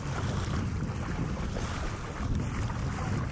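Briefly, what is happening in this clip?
Steady wind buffeting the microphone, with choppy sea water sloshing around the kayak.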